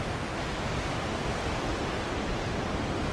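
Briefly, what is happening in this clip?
Heavy surf breaking on a rocky shore, a steady rushing wash of waves.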